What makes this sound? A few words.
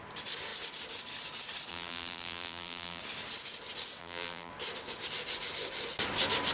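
sandpaper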